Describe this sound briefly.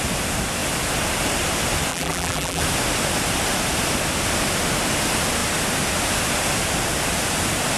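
Gullfoss waterfall: a large volume of water plunging into its gorge, heard close up as a loud, steady rushing roar of white water.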